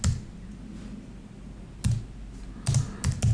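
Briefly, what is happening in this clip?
Typing on a computer keyboard.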